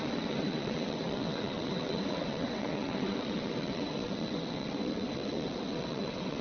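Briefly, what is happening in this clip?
Steady whine and rumble of an aircraft gas turbine running at the aircraft, with high steady whistling tones over the rumble.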